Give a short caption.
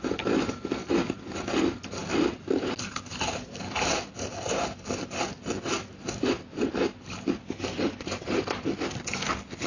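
Close-up chewing of crushed purple ice: a dense run of crisp, crackly crunches, mouthful after mouthful.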